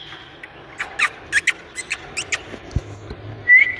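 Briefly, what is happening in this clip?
Indian ringneck parakeet whistling and chirping: two short whistled notes.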